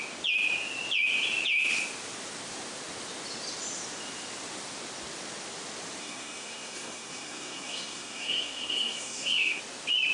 This is a Stereo Recording of Birds having a chat in a Funeral Forest directly at the Baltic Sea. Recorded with a Zoom H6 and MS capsule
Schleswig-Holstein, Deutschland